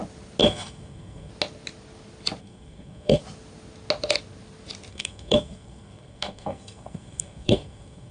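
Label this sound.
clicks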